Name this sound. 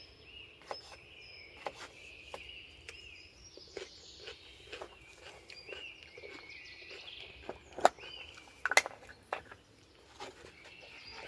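knife chopping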